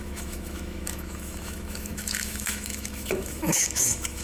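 Corgis gnawing on a lichen-covered stick of firewood: bark cracking and tearing under their teeth in scattered crunches, growing from about two seconds in, with the two loudest close together near the end.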